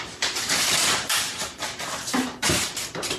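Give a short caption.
Paper envelope being handled and opened and a card slid out of it: paper rustling in several short bursts.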